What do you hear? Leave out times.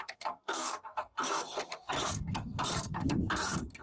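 Socket ratchet wrench clicking in rapid runs of strokes as a bolt is tightened down, with brief pauses between runs.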